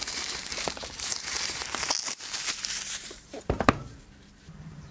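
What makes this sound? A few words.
plastic wrap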